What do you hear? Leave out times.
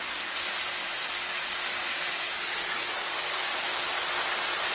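Lego Technic air-driven piston engine running.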